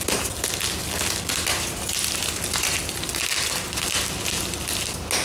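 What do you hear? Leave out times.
Bare hands crushing and crumbling blocks and lumps of gym chalk, a dense run of crunching with many sharp snaps as pieces break apart.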